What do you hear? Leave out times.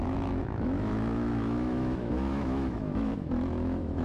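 Yamaha Raptor 700 sport quad's single-cylinder engine running under changing throttle, its pitch rising and falling, with rattles and knocks from the machine over rough trail.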